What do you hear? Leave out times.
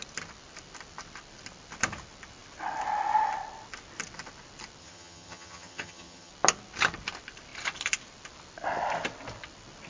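Scattered clicks, rattles and rustles of gear being handled and rummaged through by hand in a search for a lost item.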